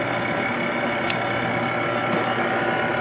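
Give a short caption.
1997 Sharp window air conditioner running with its case off: the Matsushita compressor hums steadily under the fan.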